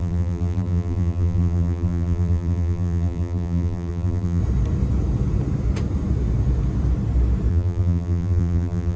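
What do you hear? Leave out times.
Steady low rumble of an airplane's engines and rushing air, heard from inside the passenger cabin as the plane descends on approach.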